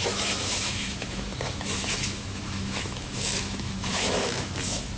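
Work-gloved hands handling an ATV headlight housing: several short scrapes and rustles of glove fabric rubbing against the housing and its rim, over a faint steady low hum.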